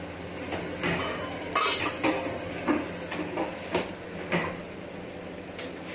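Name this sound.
pots and pans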